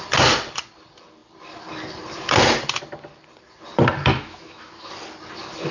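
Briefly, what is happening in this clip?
Hand-held manual staple gun firing staples through an upholstery cover into an armrest.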